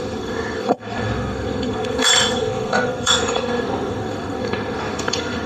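A metal ladle clinking against the side of a pan of milk as the milk is stirred: a few short, separate clinks, the loudest a little over two seconds in. There is also one sharp click about a second in.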